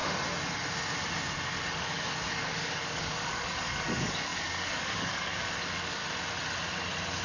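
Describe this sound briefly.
Dodge Ram 5500's Cummins diesel engine idling.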